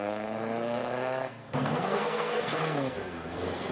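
Car engines accelerating away on a wet road: a Subaru Impreza's flat-four climbing in pitch. About halfway in, a second car, a BMW saloon, takes over, its engine pitch dipping and then climbing again as it pulls away.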